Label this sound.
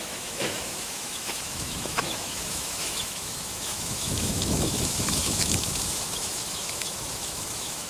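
ambience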